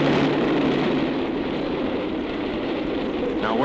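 Streamlined passenger train rushing past at close range, a loud steady rush of wheels and cars that cuts in suddenly out of near silence a moment in.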